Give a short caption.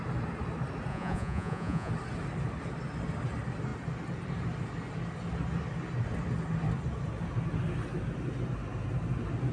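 Steady engine and road rumble heard from inside a moving vehicle on a highway.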